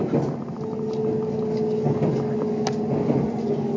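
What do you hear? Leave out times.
Meitetsu 2000-series μSKY electric train slowing for a station.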